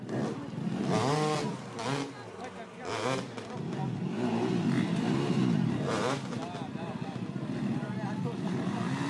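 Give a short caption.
Off-road motorcycle engines revving up and down in bursts as riders work their bikes over large log obstacles, heard over crowd chatter.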